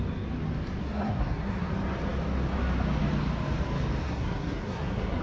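A motor vehicle's engine running close by over street noise, a low rumble that eases off about three and a half to four and a half seconds in.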